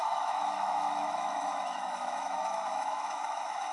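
Large theatre audience applauding and cheering.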